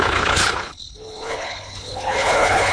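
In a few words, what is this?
train whistle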